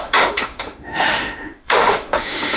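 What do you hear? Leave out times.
Handling and rustling noise from a camera on a tripod being picked up, carried and set down, in about five short bursts.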